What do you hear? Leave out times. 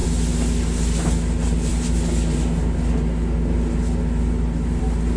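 Steady low hum of a window-type air conditioner running, an unchanging drone with a couple of fixed low tones.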